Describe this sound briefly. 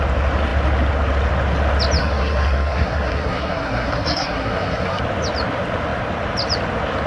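Salmon River flowing past a rocky bank in a steady wash.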